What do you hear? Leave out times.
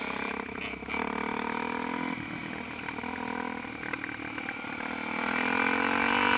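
Suzuki RM-Z250 four-stroke single-cylinder dirt bike engine running under a rider's throttle, its pitch rising and falling.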